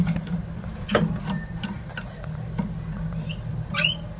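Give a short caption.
Topaz canary giving short, scattered chirps, with light clicks and taps between them, over a low steady hum.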